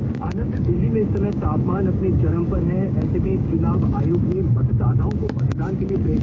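Steady low rumble of a moving car's engine and road noise heard inside the cabin, with voices talking over it.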